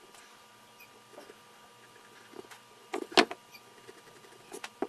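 A few faint, brief scratches and taps of a slim hand tool on a hard, dried paper-clay figure as a mouth is marked out on it, loudest in a short cluster about three seconds in.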